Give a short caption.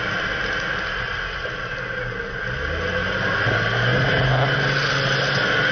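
Jeep Wrangler Rubicon driving on sand, heard from under the front axle: the engine runs steadily, its note dipping and climbing a few times, over a constant hiss of tyre and driveline noise.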